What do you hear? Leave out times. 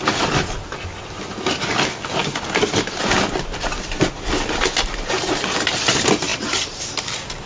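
Cardboard box rustling and crinkling as a hand strokes a cat lying in it, with scattered soft scrapes and taps throughout.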